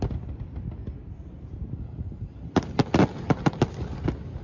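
Fireworks going off: a single bang early, then a rapid cluster of sharp bangs about two and a half seconds in and a few scattered bangs after, over a steady low rumble.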